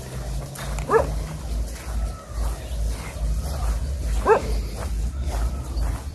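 A dog barking twice, short single barks about three seconds apart.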